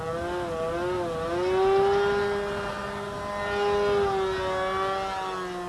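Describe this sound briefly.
The engine of a radio-controlled Edge 540 aerobatic model plane with a can muffler, running as the plane flies overhead.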